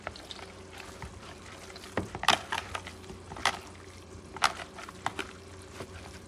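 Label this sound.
hands mixing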